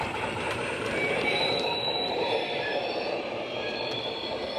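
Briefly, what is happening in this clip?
Flange squeal effect from an ESU LokSound 5 sound decoder in a Rivarossi Union Pacific Big Boy model, played through its tender EM2 speaker and sugarcube speaker.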